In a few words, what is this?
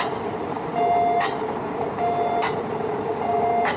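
level crossing bell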